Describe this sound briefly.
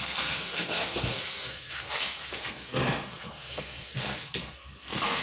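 Heavy cardboard cartons being handled: the boxes scrape, rustle and knock as they are lifted off a stack and set down, with a string of sharp knocks at irregular intervals.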